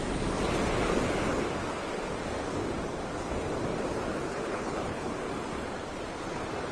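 Ocean surf washing onto a sandy beach: a steady rushing wash that swells about a second in, with wind on the microphone.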